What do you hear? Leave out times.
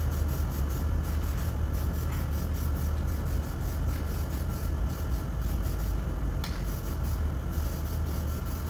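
Steady low machine drone, unchanging in level, with a few faint clicks scattered through it.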